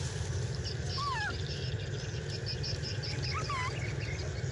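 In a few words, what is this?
animal calls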